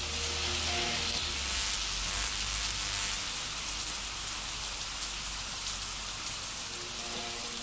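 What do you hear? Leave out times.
Steady rain hissing.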